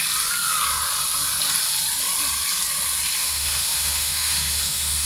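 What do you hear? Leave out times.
Pond fountain jet spraying and splashing back onto the water: a steady hiss of falling water, with a faint uneven low rumble underneath.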